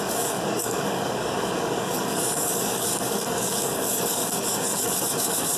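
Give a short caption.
Garlic cloves being crushed and rubbed between bare feet on a cloth.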